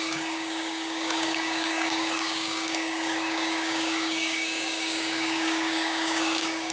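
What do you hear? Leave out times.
Electric heat gun running: a steady hum from its fan motor under a rush of hot air.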